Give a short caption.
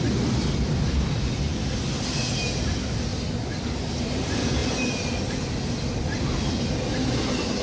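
Double-stack intermodal freight cars rolling past: a steady rumble of steel wheels on rail, with clickety-clack over rail joints and short high-pitched wheel squeals that come and go.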